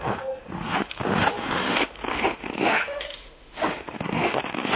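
Footsteps on packed snow: a string of irregular crunches.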